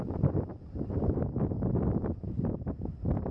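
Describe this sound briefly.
Wind buffeting the microphone: an uneven, gusty rumble that surges and drops irregularly.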